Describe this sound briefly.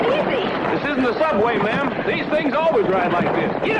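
A team of horses pulling a stagecoach at speed: a steady, loud rumble of hoofbeats and wheels.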